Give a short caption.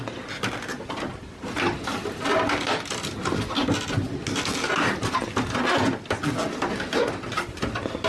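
Plastic front bezel of a Dell XPS 8900 desktop tower being pried off the steel chassis by hand: a string of irregular clicks, snaps and knocks as its retaining clips are lifted.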